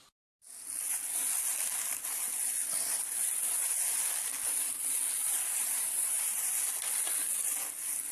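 Hand rubbing and squeezing crumbly flour dough in a bowl: soft rustling and crunching, over a steady high hiss. It starts suddenly about half a second in.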